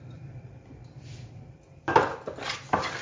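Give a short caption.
Metal spoon scraping and knocking against a mixing bowl as yogurt is stirred into a thick spice paste.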